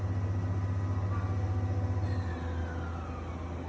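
Doosan Puma VT900 vertical turret lathe running with its chuck spinning a steel workpiece: a steady low machine hum. A faint whine falls in pitch through the second half.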